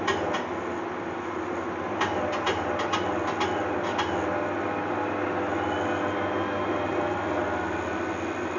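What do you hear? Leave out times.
1958 LGP-30 vacuum-tube computer starting up.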